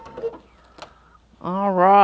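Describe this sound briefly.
Pfaff Performance Icon computerized sewing machine running a decorative stitch at a steady speed.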